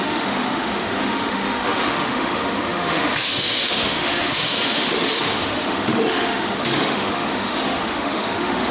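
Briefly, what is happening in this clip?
Automatic L-sealing shrink wrapping machine running.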